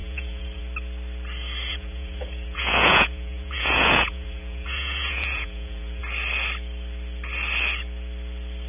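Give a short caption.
Barn owl nestling's hoarse hissing begging calls, the rasping 'snore' with which owlets beg for food.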